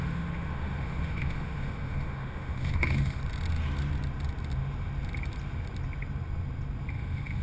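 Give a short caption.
Toyota Land Cruiser HDJ80's turbodiesel straight-six and exhaust, driven hard, with road and wind noise, picked up by a camera on the bumper just above the road.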